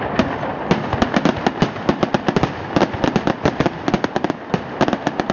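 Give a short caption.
Large fireworks display: shell bursts and bangs follow one another over a continuous rumble.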